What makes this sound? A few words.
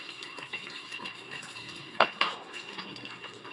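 frying egg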